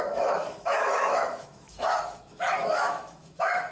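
A dog barking repeatedly, about five barks in a little over three seconds.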